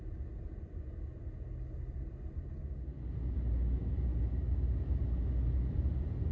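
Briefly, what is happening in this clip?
Vehicle driving on a snow-covered highway in a blizzard: a steady low rumble of road and wind noise.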